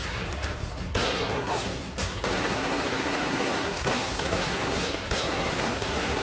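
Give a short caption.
Heavy gunfire in a pistol shootout, with many shots in quick succession.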